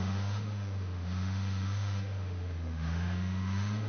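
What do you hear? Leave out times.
A Willys-style 4x4 jeep's engine revving up and down over and over as it works through deep mud on an off-road course.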